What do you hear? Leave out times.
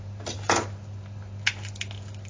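Instant-food packaging handled and opened: paper and plastic wrappers crinkling and tearing in scattered bursts, with a few sharp clicks. A steady low hum runs underneath.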